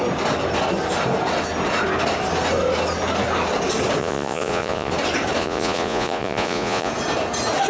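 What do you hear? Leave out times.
Calico Mine Ride's ore-car train rolling along its track, the wheels clattering in a steady, even rhythm under indistinct riders' voices.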